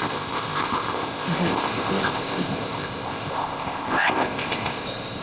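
Insects in the forest buzz in a steady high drone, with faint scattered rustles and clicks, and a short sharp rasp about two-thirds of the way through.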